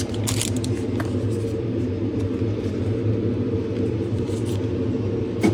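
A steady low hum fills the room, with a few faint soft clicks about half a second in from a plastic card sleeve being handled and worked open.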